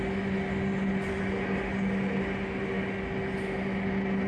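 Steady machinery hum with a low tone and a higher tone an octave above it, over a constant airy hiss.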